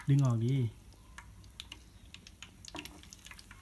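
Hot cooking oil frying a cheese stick in a small pan, giving faint, irregular crackles and pops. The slotted metal spatula stirs in the pan now and then.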